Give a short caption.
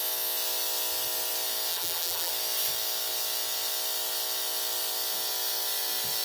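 Corded electric dog-grooming clippers running with a steady buzz while trimming the fur on a small dog's front paw.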